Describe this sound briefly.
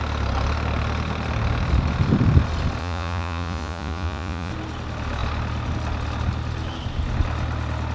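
Tractor loader-backhoe engine running steadily as the machine levels dirt with its front bucket.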